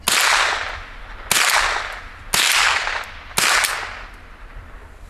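Four shots from a Savage 7H semi-automatic .22 rifle, fired about a second apart, each followed by a trailing echo.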